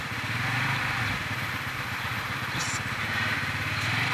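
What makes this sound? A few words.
scooter engine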